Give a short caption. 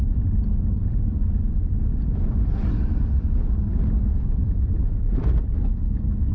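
A car being driven, heard from inside the cabin.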